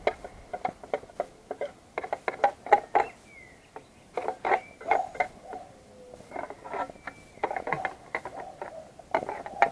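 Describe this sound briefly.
Steel knife blade scraping and tapping against the inside of an aluminium mess tin while working a burger in the pan: a string of short, irregular scrapes and clicks.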